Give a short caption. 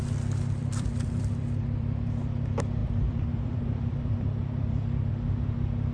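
Jeep Wrangler engine running at steady low revs as the Jeep creeps slowly along a dirt trail.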